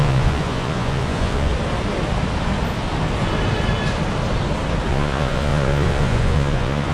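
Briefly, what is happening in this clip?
City street traffic: motor vehicles running close by, with a steady low engine hum under the road noise.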